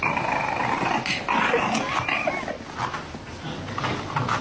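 French bulldog puppy growling in a run of short bursts.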